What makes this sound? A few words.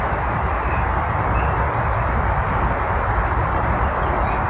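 songbird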